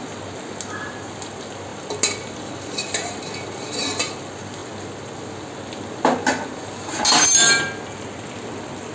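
A metal ladle stirring milk in a stainless steel pan, with a few light clinks against the pan, then a louder scraping clatter about seven seconds in, over a faint steady hiss.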